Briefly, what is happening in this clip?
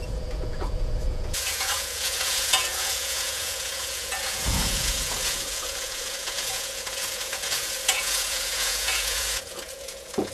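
Sausages sizzling in a frying pan on a small gas-canister stove, with clicks and scrapes of a spoon stirring them.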